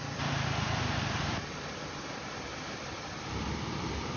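Muddy floodwater rushing and churning through a ravine channel under a bridge, a steady noisy rush of water, with a louder hiss lasting about a second near the start.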